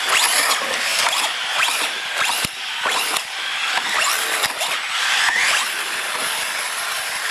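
Several radio-controlled cars' electric motors and gears whining as they race, the pitch rising and falling with the throttle, mixed with scattered clicks and knocks of the cars bumping into one another and the posts.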